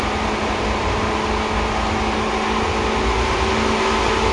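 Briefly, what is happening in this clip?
Seibu 2000 series electric train running, heard from inside the car: a steady low rumble of wheels on rail, with an even hum of several steady tones over it.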